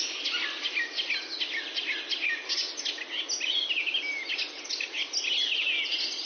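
Several birds chirping and calling in many short, quick notes, some falling in pitch, over a steady background hiss.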